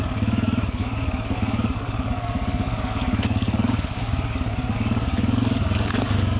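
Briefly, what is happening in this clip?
Dirt bike engine running at low, fairly steady revs, with a few brief knocks from the bike as it rolls over the rough, muddy trail.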